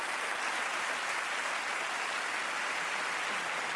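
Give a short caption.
Studio audience applauding steadily.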